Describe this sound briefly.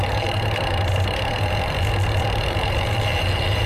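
Wind rumble and road noise on a handlebar-mounted camera while riding a road bike in street traffic.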